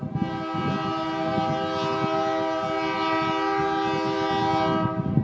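Diesel locomotive air horn sounding one long, steady chord over a low rumble, cutting off about five seconds in.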